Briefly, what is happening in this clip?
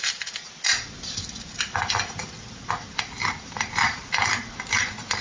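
Plastic toy melon and wooden toy knife clicking, tapping and scraping on a small wooden cutting board as the toy melon is cut into two halves and the halves are set down. The sounds come in irregular clusters of sharp taps with brief pauses.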